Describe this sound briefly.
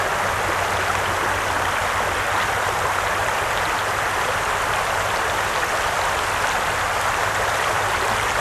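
Shallow river water flowing over a stony bed, a steady, even babble of running water with no change throughout.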